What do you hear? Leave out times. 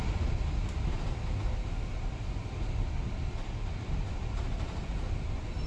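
Moderus Beta MF15 AC low-floor tram on the move, heard from on board.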